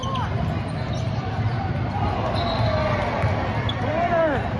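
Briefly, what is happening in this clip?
Youth basketball game in a large gym: a ball dribbling on the hardwood court and short squeaks of sneakers, under spectators' voices.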